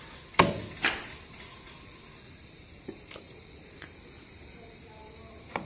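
Meat cleaver chopping raw duck on a wooden log chopping block: two sharp chops close together about half a second in, a few faint knocks in the middle, and one more chop near the end.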